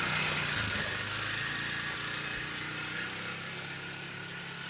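Polaris side-by-side utility vehicle's engine running as it drives away, its sound slowly fading.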